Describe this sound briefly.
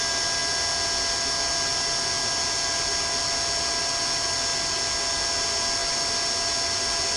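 Cordless drill boring a hole into the front of an aircraft wheel pant fairing: a short burst.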